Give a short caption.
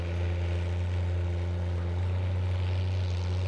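International Harvester tractor engine running at a steady, high speed under full load while pulling a weight sled.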